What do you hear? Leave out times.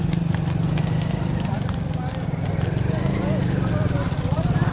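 Motorcycle engine running steadily at low speed close by.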